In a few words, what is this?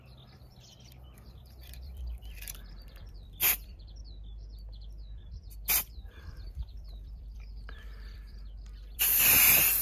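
spray can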